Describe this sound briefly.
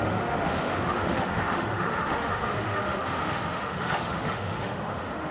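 Tram running on its rails, a steady mechanical noise with a tone that comes and goes.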